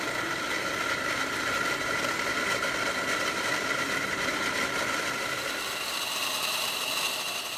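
Countertop blender running steadily with a whine, grinding chiles into a red sauce; the whine brightens in the last couple of seconds and the motor cuts off just before the end.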